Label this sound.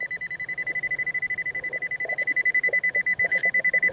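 metal detector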